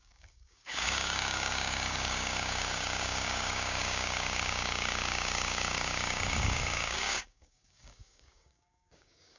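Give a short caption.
Makita cordless reciprocating saw cutting through thick, woody cannabis stalks at the base of the plant.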